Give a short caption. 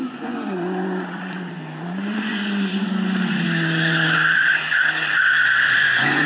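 Honda CRX's D16Z5 1.6-litre four-cylinder engine driven hard, its revs rising and falling through the corners.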